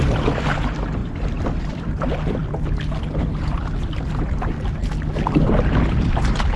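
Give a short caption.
Kayak paddling: a double-bladed paddle dips and splashes at irregular intervals, and water moves against the hull, over a steady low rumble of wind on the microphone.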